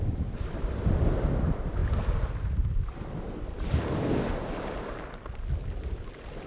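Small waves breaking and washing up over a pebble beach, the hiss of the surf swelling about halfway through. Wind buffets the microphone with a low rumble.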